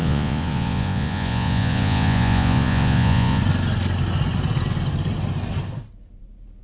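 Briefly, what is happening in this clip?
A motor vehicle engine running steadily, a low hum under broad noise.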